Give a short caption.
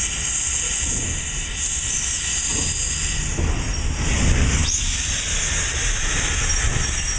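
Cab sounds of Santa Fe 3751, a 4-8-4 steam locomotive, on the move: a steady hiss of steam over the low rumble of running gear and wheels on rail.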